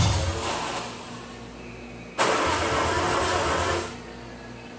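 Triumph TR250's 2.5-litre straight-six being cranked by the starter in two bursts, one at the start and one about two and a half seconds in, each lasting a second or two. Each time the engine stops without running on, so it is not yet catching.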